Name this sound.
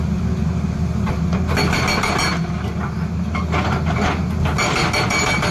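hydraulic breaker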